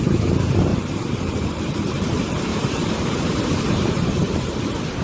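Floodwater from an overflowing river rushing and churning as it pours over the edge of a road embankment: a steady, deep rushing noise.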